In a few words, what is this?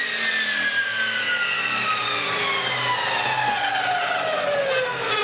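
miter saw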